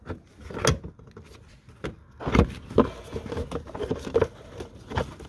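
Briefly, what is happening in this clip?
Plastic wheel-arch liner being pushed and worked back into place by hand: a run of irregular knocks and clicks with rubbing scrapes between them.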